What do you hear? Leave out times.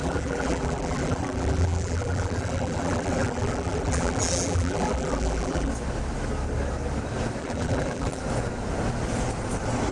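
Cabin sound of a Yutong ZK6110HGV city bus on the move: the Yuchai YC6G220P-30 six-cylinder diesel drones low under the floor, its note swelling and dropping back several times as the bus pulls away and eases off. Brief rattles and clicks from the body come and go over the steady rumble.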